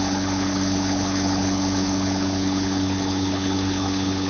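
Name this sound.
air compressor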